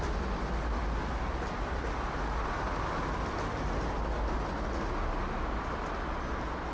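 Outdoor city street ambience: a steady wash of traffic and crowd noise with a heavy rumble of wind on the microphone.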